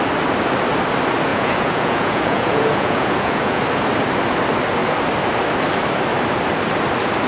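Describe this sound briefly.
Glacial meltwater of the Carbon River rushing steadily: an even, unbroken hiss of water.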